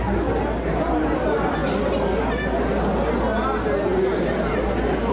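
Indistinct chatter of many voices at once from spectators and corner people in a large hall, at a steady level with no single voice standing out, over a steady low hum.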